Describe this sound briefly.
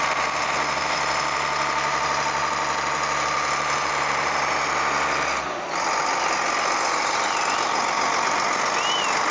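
Challenger MT655B tractor's diesel engine idling steadily.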